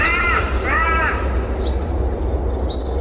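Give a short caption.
Morning chorus.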